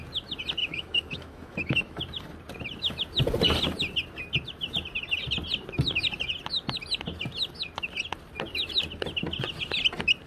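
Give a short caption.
A brood of Wyandotte chicks peeping continuously, many short high chirps overlapping. Scattered light taps and rustles run underneath.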